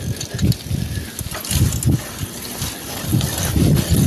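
Bicycle ridden over a rutted dirt track: irregular low bumps and short rattling clicks from the bike's frame and tyres.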